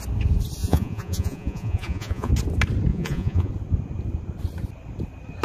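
Tennis players' footsteps and shoe scuffs on an outdoor hard court over a low rumble, with scattered sharp knocks. A sharp racket-on-ball hit comes right at the end.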